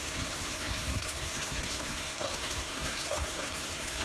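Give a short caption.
Steady rain falling on a wet road and puddles, an even hiss with scattered sharp drop ticks.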